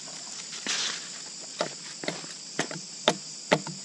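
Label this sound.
bark pounding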